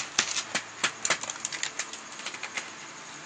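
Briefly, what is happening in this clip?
Dry seeds of a dried ridge gourd dropping and rattling onto a woven plastic sack as the gourd is handled.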